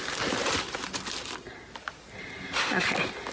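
Paper packaging and crinkle-paper shred rustling and crinkling as hands rummage through a gift box, for about the first second and a half, then a lull.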